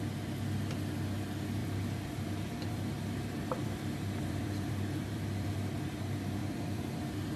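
Chicken adobo in coke sauce boiling in a pan on a gas stove, under a steady low mechanical hum, with a few faint clicks.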